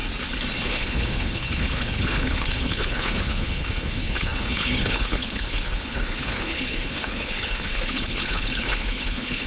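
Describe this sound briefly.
Cannondale Cujo hardtail mountain bike riding a dirt trail: steady wind rush on the GoPro's microphone over tyre rumble, with scattered rattles from the bike.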